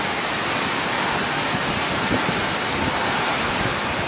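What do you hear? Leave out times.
Steady rush of ocean surf breaking on the beach, mixed with wind buffeting the microphone in uneven low gusts.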